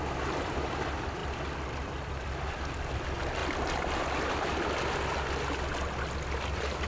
萊萊地質區, Gongliao District - waves
Rocks and waves, Very hot weather, Traffic Sound
Zoom H6 MS+ Rode NT4
Gongliao District, New Taipei City, Taiwan, 29 July 2014